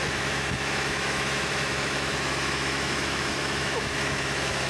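Steady drone of a tour vehicle's engine with road noise, heard from inside the cabin while driving, with a brief knock under a second in.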